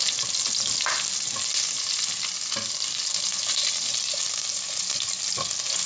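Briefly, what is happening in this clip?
Whole shallots, ginger, star anise and bay leaves sizzling in hot oil in a pot as they are sautéed and stirred with a silicone spatula, with scattered sharp clicks and pops.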